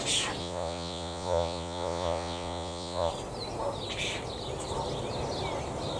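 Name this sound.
bird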